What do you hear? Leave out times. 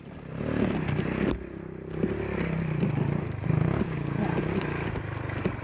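GIO X35 trail motorcycle engine running on a single-track ride.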